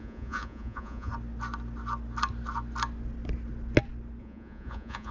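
Light metallic clicking, several a second, as the throttle linkage on a tractor carburetor is worked back and forth by hand to check whether the accelerator pump squirts fuel, over a steady low hum; one sharper click about four seconds in.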